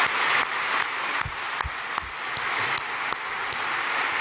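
Audience applause, with one man's hand claps right at the microphone standing out in an even beat of about two to three claps a second. His clapping stops a little before the end while the applause carries on.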